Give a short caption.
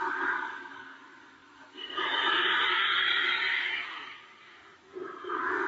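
A man breathing deeply and audibly, paced to slow cat–cow stretches.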